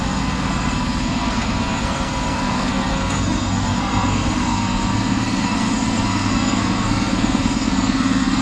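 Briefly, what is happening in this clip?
Steady downtown street traffic: a low, even engine hum from vehicles idling and running on wet, snowy roads.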